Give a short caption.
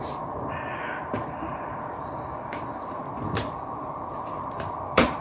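Outdoor garden ambience with a steady background hum and a few brief bird calls, broken by footsteps and sharp knocks as someone crosses a paved terrace.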